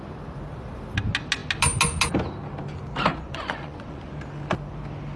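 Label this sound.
car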